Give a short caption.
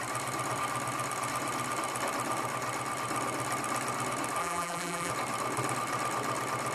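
Sewing machine running steadily as it free-motion quilts loops through a layered mug rug.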